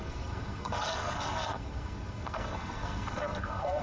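Panasonic pocket radio used as a spirit box, sweeping the band: short bursts of static and chopped-off scraps of broadcast, with a longer rush of hiss about a second in and brief fragments of voice near the end, which the presenter reads as "we have to go home".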